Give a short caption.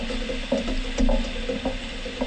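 Indoor swimming-pool ambience during a freestyle race: swimmers splashing and spectator noise echoing around the hall, over a steady low hum with scattered knocks.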